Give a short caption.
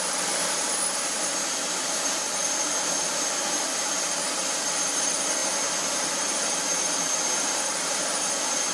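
JetCat P-160 model turbine engine in an RC F-4 Phantom running steadily on its first run: an even jet rush with steady high-pitched whine tones.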